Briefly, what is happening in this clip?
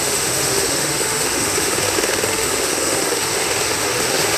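Helicopter running close by: a high turbine whine over a steady, pulsing rotor chop.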